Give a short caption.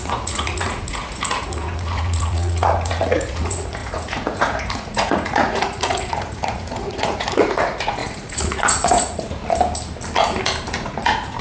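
Doberman eating raw beef tail and chicken from a stainless steel bowl: irregular wet chewing, licking and crunching of meat and bone.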